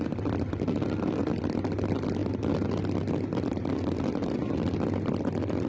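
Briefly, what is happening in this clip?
Fireworks finale barrage: many bangs and crackles in quick succession, merging into a loud, continuous rumble with no break.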